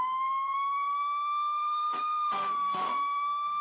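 Fire truck siren wailing, its pitch climbing slowly to a held high note and easing down near the end. About two to three seconds in, three short noisy bursts cut across it.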